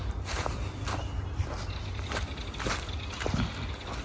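Footsteps of a person walking along a trail of wood-chip mulch and dry fallen leaves, faint and at a steady pace of roughly one step every half second.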